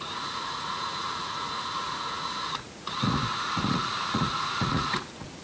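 Cordless drill/driver motor running in steady stretches, stopping briefly about two and a half seconds in and again near the end, with a few low knocks during the second run.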